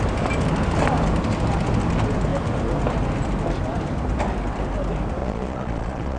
Berlin: Vermessungspunkt Friedelstraße / Maybachufer - Klangvermessung Kreuzkölln ::: 02.07.2010 ::: 01:51